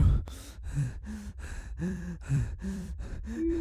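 A person gasping and whimpering in fear: a quick string of short, breathy cries.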